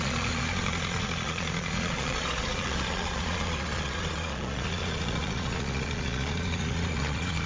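GAZ-69 jeep's four-cylinder flathead petrol engine running steadily at low speed, its note shifting slightly about one and a half and four and a half seconds in.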